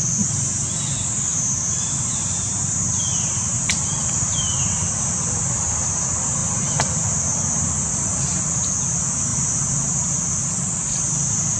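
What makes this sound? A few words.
cicada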